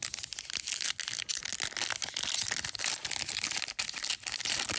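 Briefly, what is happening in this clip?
Plastic shrink-wrap and foil trading-card packs from an NBA Hoops Premium Stock blaster box being torn open and crinkled by hand.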